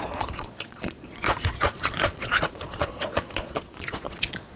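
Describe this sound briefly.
Close-miked eating of spicy stir-fried noodles and kimchi.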